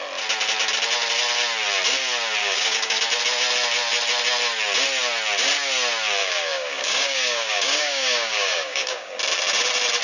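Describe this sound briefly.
Drag-racing quad's engine held at high revs during a burnout, the rear tyre spinning and smoking.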